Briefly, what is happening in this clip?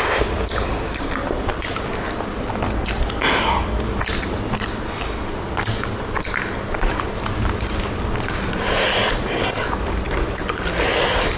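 Close-miked eating: chewing and biting of rice and curry eaten by hand, with many small wet mouth clicks and smacks and an occasional crunch.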